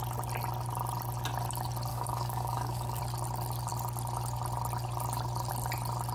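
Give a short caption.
Aquarium running: steady bubbling, trickling water over a constant low hum.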